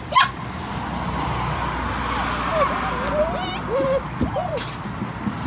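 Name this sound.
puppies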